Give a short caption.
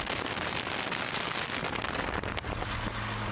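Engine of a modified ZAZ Zaporozhets with a swapped-in powerful engine, running and driving along the road, heard from a car alongside.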